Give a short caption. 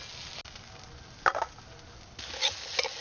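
Cubed vegetables sizzling in hot mustard oil in an aluminium wok, with a spatula stirring and scraping them and several sharp clinks of metal on the pan.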